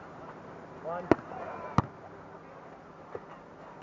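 A volleyball being hit by players during a rally: two sharp smacks about two-thirds of a second apart, a little over a second in, and a fainter hit near the end.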